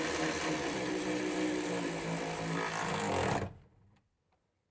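Cordless electric ratchet running under load as it runs the window regulator's mounting nuts down, then stopping abruptly about three and a half seconds in. A few faint clicks follow.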